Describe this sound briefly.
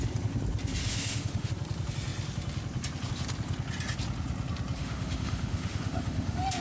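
Concrete mixer's engine running steadily with an even, fast pulse, with a few brief scrapes of shovels in crushed stone chips.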